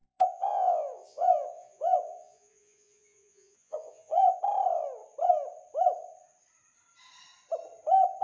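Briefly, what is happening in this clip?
Spotted dove cooing in four phrases, each a quick run of deep coos that rise and fall in pitch, with short pauses between the phrases.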